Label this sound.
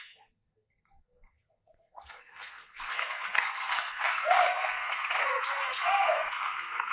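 noise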